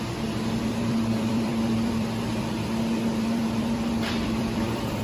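New York City Subway J train of R160 cars standing at the platform, its onboard equipment giving a steady hum with no change in pitch. A brief hiss comes a little past halfway.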